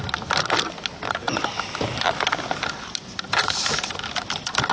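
Scattered sharp clicks, some in quick clusters, from press cameras' shutters firing, over a shuffling, bustling room.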